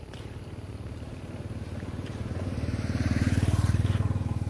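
A vehicle engine passing on the road, with a rapid low pulsing. It grows louder to a peak about three seconds in, then fades.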